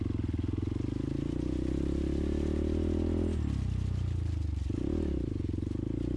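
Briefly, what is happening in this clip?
Hero XPulse 200 single-cylinder engine running as the bike rides a muddy trail.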